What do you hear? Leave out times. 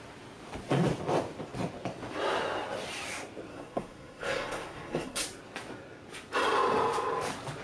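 A man's forceful breaths and mouth sounds made with qigong martial-arts movements: about half a dozen short, noisy exhalations.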